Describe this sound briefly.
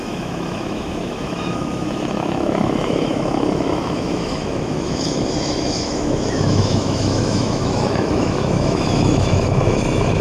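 Helicopter flying overhead.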